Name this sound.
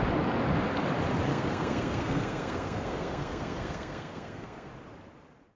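river rapids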